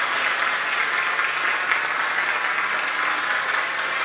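An audience applauding steadily at the end of a ballet solo, heard in the competition recording as the dancer bows.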